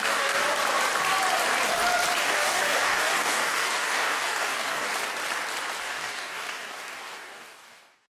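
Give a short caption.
Audience applauding after a string quartet's closing chord.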